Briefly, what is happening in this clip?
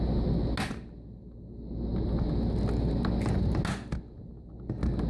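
Plastic screen bezel of a Dell Latitude E7440 being pressed back onto the lid, its clips snapping into place with sharp clicks.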